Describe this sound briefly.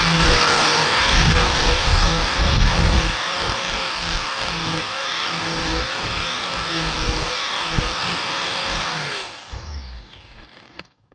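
Angle grinder with an abrasive disc grinding steel.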